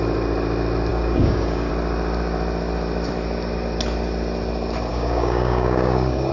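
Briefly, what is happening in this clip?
Exhaust of a turbocharged car fitted with a 3-inch stainless steel downpipe-back exhaust. It drones steadily at low revs.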